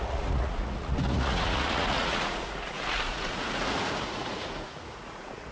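Wind buffeting the microphone during a downhill ski run, with skis hissing over packed snow. The rumble and hiss die down over the last few seconds as the skier slows to a stop.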